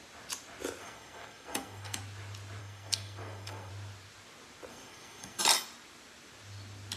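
Metal spoon and fork clinking against a ceramic bowl while eating noodles: a handful of separate clinks, the loudest about five and a half seconds in.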